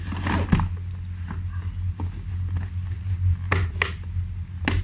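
Clear plastic shrink wrap on a cardboard box being slit with a small knife and handled: scattered short crinkles and scrapes over a steady low hum.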